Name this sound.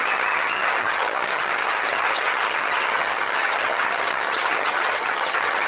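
applause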